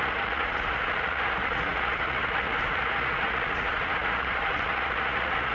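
Steady engine and propeller noise of a single-engine light aircraft on final approach, heard in the cockpit as an even drone with no change in power.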